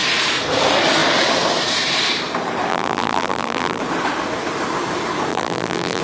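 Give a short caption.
Metal-spinning lathe turning a seven-foot sheet-metal dish, a continuous rattling rumble.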